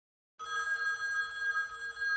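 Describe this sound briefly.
Retro desk telephone's bell ringing.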